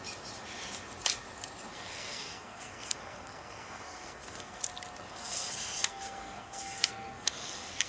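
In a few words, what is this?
tornado siren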